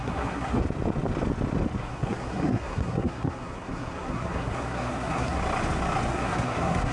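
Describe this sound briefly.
International DTA466T 7.6-litre inline-six diesel of a 1997 International 4900 dump truck running steadily.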